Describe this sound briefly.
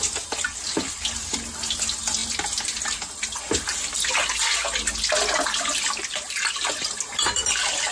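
Tap water running and splashing over a plastic tumble dryer part held in a sink, while it is scrubbed by hand with a brush and cloth. Small knocks of plastic come throughout.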